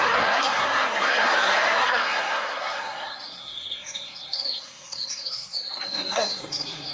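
A loud wash of noise that fades away over about three seconds, then birds chirping with many short high calls, and a single metal click from the gate's bolt being drawn near the end.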